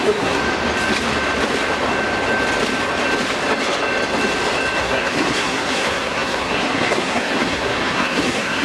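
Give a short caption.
Freight train cars, autoracks among them, rolling past on steel wheels: a steady loud rumble with clickety-clack over the rail joints. A thin high ringing tone comes and goes through it.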